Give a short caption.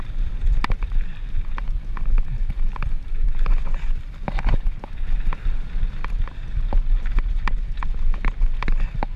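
Mountain bike riding fast down a rough trail: tyres crunching over dirt and gravel, and the chain and bike rattling with many sharp, irregular knocks. A heavy wind rumble buffets the action camera's microphone.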